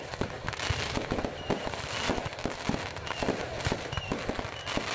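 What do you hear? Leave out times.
Fireworks going off in a dense, continuous barrage of sharp bangs and crackles.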